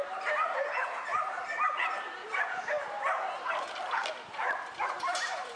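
Dog barking and yipping in a steady run of short, high calls, several a second.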